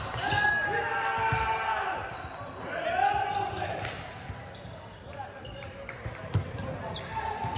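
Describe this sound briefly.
Volleyball rally on a hardwood indoor court: sharp slaps of the ball being served, passed and hit.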